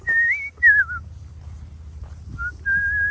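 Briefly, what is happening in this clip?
A person whistling a tune.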